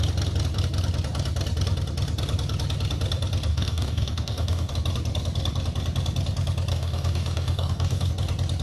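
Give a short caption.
Harley-Davidson motorcycle's V-twin engine starting abruptly and running with a steady low rumble.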